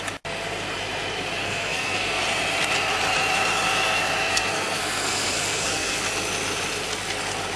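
Model train running past on its track: a steady whirring of the motor and the wheels on the rails, swelling about two seconds in as the train passes close and then easing off. The sound drops out briefly about half a second in.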